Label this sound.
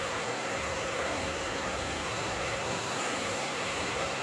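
rain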